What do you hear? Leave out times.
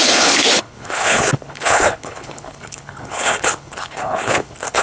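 Pork trotters sizzling as they fry in oil in a pot.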